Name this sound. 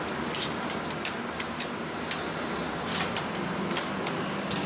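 clicks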